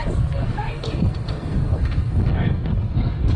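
Wind buffeting the microphone as a steady low rumble, with bits of people's voices nearby.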